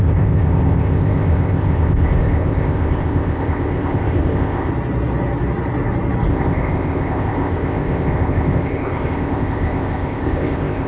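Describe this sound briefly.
Diesel railcar under way, heard from inside the driver's cab: a steady engine drone with wheels running on the rails.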